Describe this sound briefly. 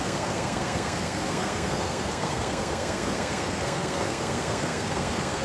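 Rocky forest stream pouring in a small cascade over boulders under a fallen log: a steady rush of white water.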